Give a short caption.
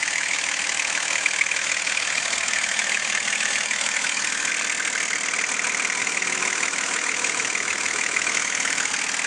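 Nissan Patrol Y61's RD28 2.8-litre six-cylinder turbo-diesel idling steadily, heard with the bonnet open over the engine bay.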